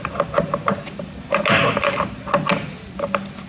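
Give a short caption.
Monarch 10EE lathe apron half nuts being fitted by hand into their guide: a string of irregular metal clicks and clinks.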